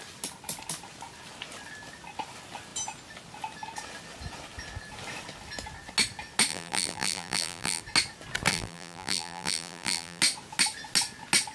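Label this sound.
cowbell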